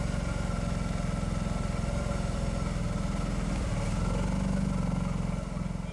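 ATV engine running under load with a fast, steady low pulse. It gets louder about three and a half to four and a half seconds in as the quad ploughs through deep water, then fades out near the end.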